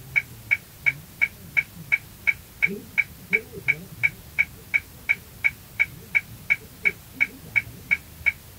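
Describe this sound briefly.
A car's indicator flasher ticking in the cabin of a stopped car.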